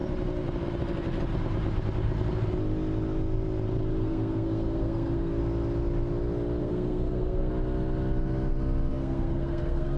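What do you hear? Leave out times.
Rex TT 150cc motorcycle engine running on the road. Its pitch climbs slowly as it gathers speed, levels off, and drops back between runs, several times over.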